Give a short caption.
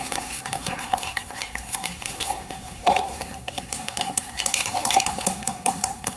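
Hand whisk beating chocolate cake batter in a bowl.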